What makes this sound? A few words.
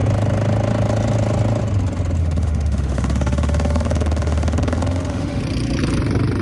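ATV engine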